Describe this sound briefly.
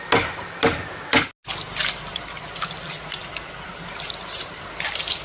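Stream water trickling and splashing.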